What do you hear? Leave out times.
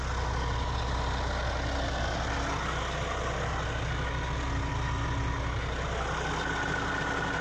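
Scania R450 Euro 6 truck's straight-six diesel idling steadily.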